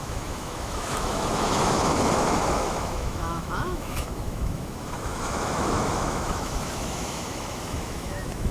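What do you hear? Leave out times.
Ocean surf washing ashore in slow swells.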